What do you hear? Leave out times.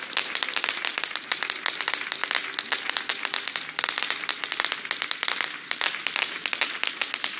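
Crackling aerial fireworks bursting.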